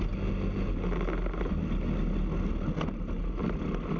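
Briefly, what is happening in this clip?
Briggs & Stratton LO206 four-stroke single-cylinder kart engine running hard at racing speed, heard from on board the kart.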